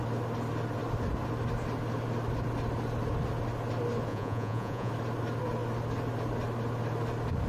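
Steady low hum of background room noise, unchanging throughout.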